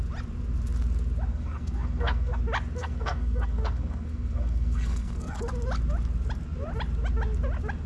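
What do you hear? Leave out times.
A covey of Gambel's quail feeding on the ground, giving many soft, short chirping and clucking contact calls scattered throughout. A steady low hum runs underneath.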